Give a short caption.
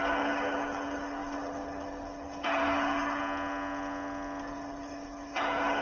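Junghans keyhole wall clock striking twelve.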